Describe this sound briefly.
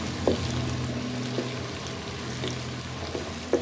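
Sliced onions freshly added to hot oil, sizzling in a non-stick wok while being stirred with a wooden spatula.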